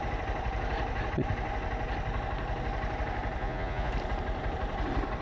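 Honda 160 motorcycle's single-cylinder engine idling steadily while stopped, with one brief blip about a second in.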